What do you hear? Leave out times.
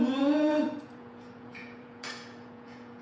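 A woman humming 'mmm' through closed lips with pleasure while eating, in two stretches, with a few sharp clinks of a fork against a plate between and after them.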